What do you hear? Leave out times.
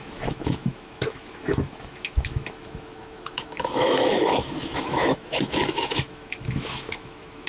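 A cardboard shipping box being handled and cut open with a box cutter.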